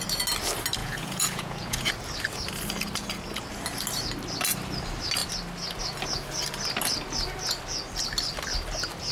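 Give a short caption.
Eating sounds: spoons clinking against plates and bowls.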